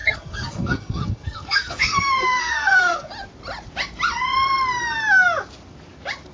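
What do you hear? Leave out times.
Bearded Collie puppies yelping and howling in high cries.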